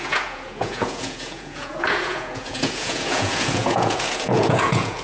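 Cardboard packaging and a plastic bag rustling and knocking as a boxed kitchen appliance is unpacked, with scattered clicks and a louder clatter of handling near the end.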